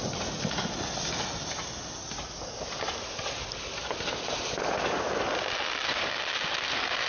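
Roman candle being lit: a faint fuse hiss that builds from about four and a half seconds in, then the candle fires its first shot, suddenly loud, just before the end.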